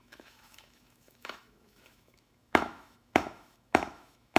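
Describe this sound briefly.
A metal spoon knocking against a large plastic bowl while mixing and breaking up potato salad: a few scattered light knocks.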